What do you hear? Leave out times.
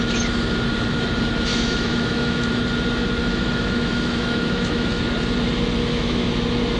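Steady running drone of a vehicle in motion, heard from inside, with a constant low hum.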